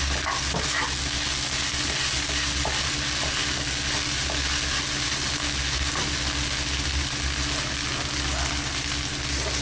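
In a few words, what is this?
frying pan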